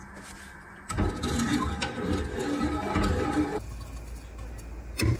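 A wooden spoon stirring and scraping milk in a metal saucepan, with one sharp knock of spoon on pot near the end.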